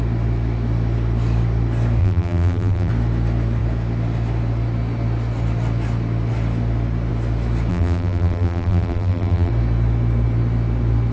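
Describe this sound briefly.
A steady low hum runs under scattered faint clicks and light taps.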